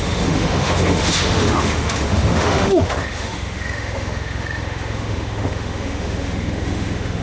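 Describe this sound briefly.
Off-road 4x4's engine running steadily at crawling speed, heard from inside the cab.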